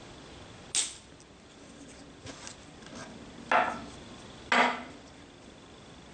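Side-cutting pliers snipping off the ends of rawhide braiding lace flush with a finished braid: three sharp snips, one about half a second in and two more about a second apart near the middle, with faint handling clicks between.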